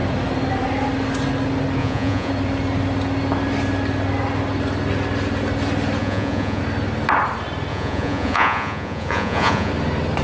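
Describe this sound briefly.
Kitchen knife cutting a ripe mango on a wooden cutting board.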